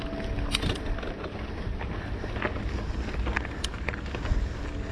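Steady wind rumble on the microphone while riding a mountain bike uphill, with a few scattered clicks and rattles from the bike.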